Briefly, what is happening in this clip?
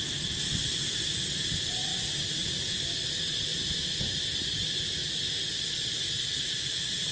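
Outdoor ambience: a steady high-pitched drone in two bands.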